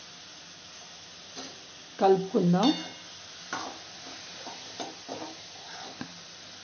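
Brinjal pieces frying in oil in a kadai with a steady sizzle. From about three seconds in, a metal spatula stirs them, with a few sharp scraping knocks against the pan.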